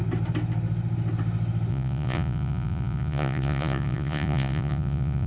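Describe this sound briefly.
Komatsu PC60 excavator's diesel engine running steadily while the machine digs.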